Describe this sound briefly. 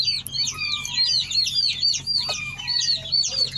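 A brood of silkie chicks peeping continuously.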